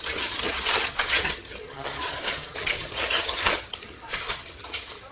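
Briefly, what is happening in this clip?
A cardboard trading-card hobby box being cut open and unpacked: scraping and tearing of cardboard, scattered taps and clicks, and crinkling of foil pack wrappers.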